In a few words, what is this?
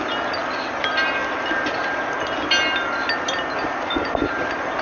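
chimes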